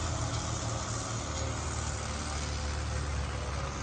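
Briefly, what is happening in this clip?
Heavy vehicle engine running steadily, with a steady low pitch.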